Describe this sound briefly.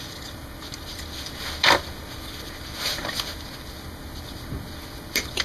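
Small wiring parts and heat-shrink tubing being handled by hand: a few sharp clicks and light taps.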